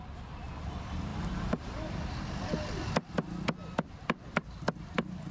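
Cleaver chopping a charcoal-roasted whole chicken on a wooden chopping block: a single chop, another about one and a half seconds in, then a quick run of about ten chops, roughly three a second, over steady traffic noise.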